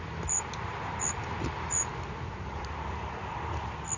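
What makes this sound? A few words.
junco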